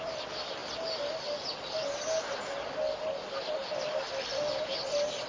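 Wild birdsong: a dove cooing in a long series of repeated low notes that come faster near the end, with smaller birds chirping high above it.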